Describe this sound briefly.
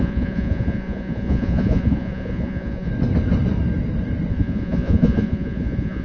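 Container freight train rolling past close by.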